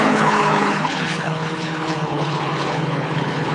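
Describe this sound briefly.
Several stock car engines running hard on a short oval. Their pitches overlap and rise and fall in repeated sweeps as the cars accelerate and ease off.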